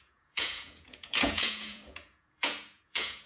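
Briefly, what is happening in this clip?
Function check of a B&T APC223 Pro rifle.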